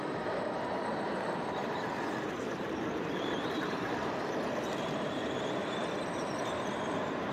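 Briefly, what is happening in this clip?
Radio-controlled Komatsu D65PX model bulldozer crawling through loose soil: a steady, loud clatter and squeal of its metal tracks and drive.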